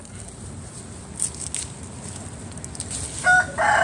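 Siamese cassia leaves rustling, with two sharp snaps as sprigs are broken off at the stem by hand. About three and a half seconds in, a rooster starts crowing, the loudest sound.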